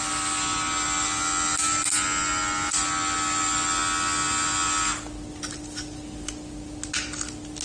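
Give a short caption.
Uiter Pro cordless hair clipper switched on.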